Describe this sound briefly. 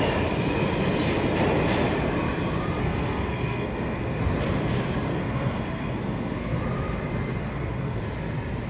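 New York City subway train running past.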